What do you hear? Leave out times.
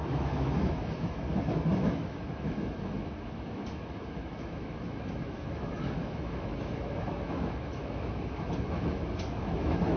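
Yokohama Municipal Subway 3000S train's Mitsubishi IGBT-VVVF inverter and traction motors whining up in pitch as the train pulls away and accelerates, heard from inside the car. This gives way to the steady rumble of wheels on rail, with swells in loudness as it runs through the tunnel.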